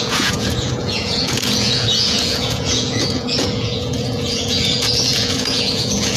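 A dried, chalky homemade texture block crumbled by hand onto a concrete floor. It makes a dry crunching and crackling with several sharp snaps as pieces break off, and grit pattering down.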